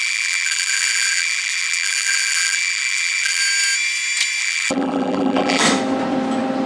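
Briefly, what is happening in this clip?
Welding a steel bushing onto a tree step.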